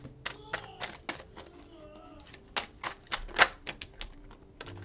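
Tarot cards being handled: a run of irregular sharp clicks and snaps, a dozen or more over a few seconds.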